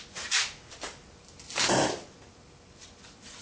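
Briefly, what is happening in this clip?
Scattered knocks and short clattering rattles of a bow and wooden arrows being handled at a workbench.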